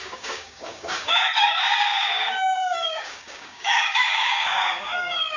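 Gamecock rooster crowing twice, each crow about two seconds long and falling in pitch at its end.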